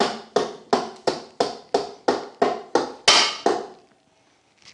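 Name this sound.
knocking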